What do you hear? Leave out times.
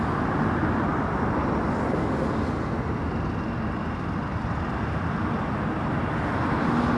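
Road traffic on a busy highway: a steady wash of tyre and engine noise.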